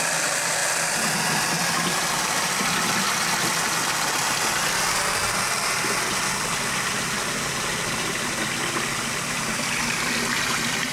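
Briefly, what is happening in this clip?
Water from a garden hose pouring steadily into the plastic tank of a 2-gallon backpack sprayer, filling it.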